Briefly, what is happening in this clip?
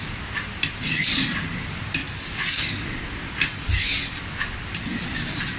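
Knife blade being stroked across a wet 2000-grit Chinese natural whetstone covered in slurry.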